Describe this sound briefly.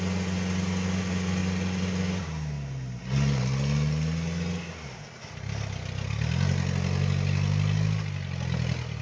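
Diesel engine of a heavily loaded light truck revving hard under load as it climbs a muddy slope.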